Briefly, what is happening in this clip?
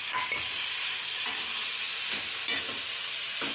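Onion, tomato, ginger and green-chilli masala frying in oil in an aluminium kadhai: a steady sizzle, with a metal ladle clinking and scraping against the pan as it is stirred.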